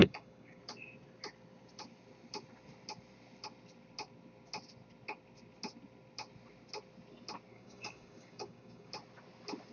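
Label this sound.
pocket watch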